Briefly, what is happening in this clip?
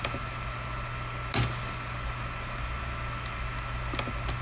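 Scattered clicks from operating a computer's mouse button and keys.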